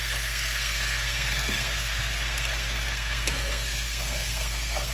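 Ham stock sizzling steadily in a hot enameled cast-iron Dutch oven as the pan is deglazed. A metal slotted spoon stirs through it in the second half with a few light clicks.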